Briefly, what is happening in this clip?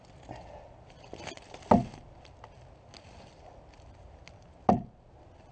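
Axe bits being swung into a log to stand the axes up in the wood, heard as sharp chops.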